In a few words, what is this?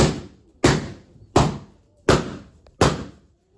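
balloon pop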